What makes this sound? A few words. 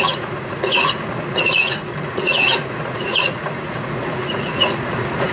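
file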